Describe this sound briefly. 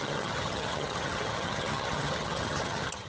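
Muddy floodwater of the swollen Oued Zegzel rushing steadily over its rocky bed.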